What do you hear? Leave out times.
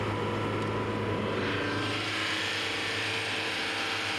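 Yanmar marine diesel engine running steadily. First it is a deep hum heard through the boat.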